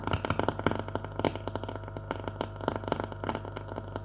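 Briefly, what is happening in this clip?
A 1939 Mende Super MS216-W valve radio's loudspeaker giving crackling static over a steady low hum, with no station coming through.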